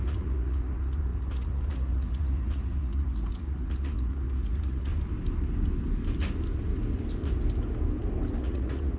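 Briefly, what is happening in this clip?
Outdoor ambience in a snowstorm.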